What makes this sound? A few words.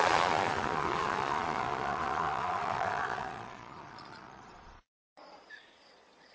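car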